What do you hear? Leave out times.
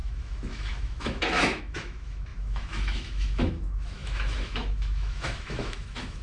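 Steel locomotive parts knocking and clunking as they are handled and set into a steel chassis frame, an irregular string of knocks and scrapes over a steady low hum.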